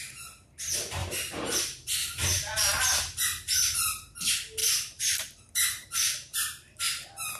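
A bird giving a rapid series of short, sharp chirping calls, about two to three a second, starting about a second in and running on with no low cooing.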